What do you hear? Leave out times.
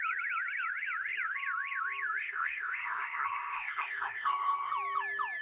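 Aftermarket Excalibur 1510 car alarm siren sounding after being set off on purpose. It starts as a fast up-and-down warble.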